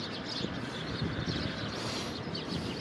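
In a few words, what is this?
road traffic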